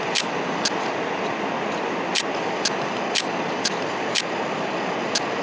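Computer mouse button clicks: a run of sharp single clicks, mostly about a second apart, some followed by a fainter click, over a steady background hiss.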